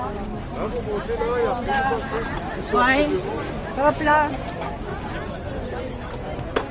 Neudorf Est, Strasbourg, France - Marché aux puces
Marché au puces Stade Strasbourg-Neudorf, déambulation, enregistrement Zoom H4N